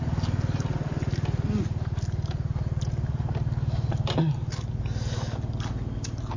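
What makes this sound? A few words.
eating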